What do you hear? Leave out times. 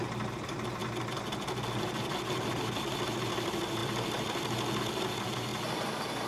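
Homemade belt-driven metal lathe running steadily, turning an aluminium bar between centers as the cutting tool takes a cut.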